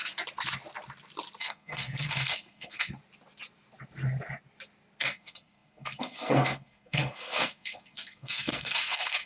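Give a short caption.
Hockey card packs being torn open and the cards handled and flicked through: an irregular series of crisp rustles, crinkles and clicks, with short gaps between them.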